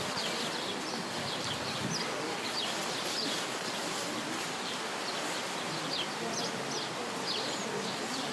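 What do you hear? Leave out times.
Small birds chirping: many short, high chirps scattered throughout over a steady outdoor hiss.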